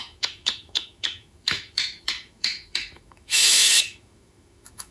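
Budgerigar making a quick run of about ten sharp clicks, roughly three a second, then a short raspy hiss lasting about half a second.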